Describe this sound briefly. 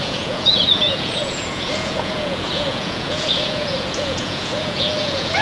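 Birds calling in the countryside.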